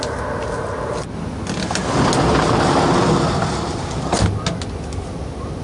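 A vehicle passing at a distance: a broad rushing noise that swells and fades over about two seconds. A single sharp click about four seconds in.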